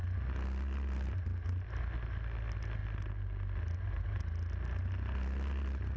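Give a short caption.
Racing kart engine recorded onboard at race pace.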